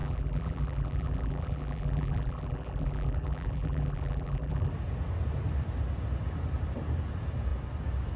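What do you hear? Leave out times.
Steady low running rumble heard inside the passenger saloon of a Translink NIR Class 3000 diesel multiple unit travelling along the line, with wheel and track noise and the underfloor diesel engine blended together.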